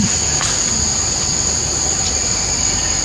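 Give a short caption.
Steady, high-pitched drone of insects.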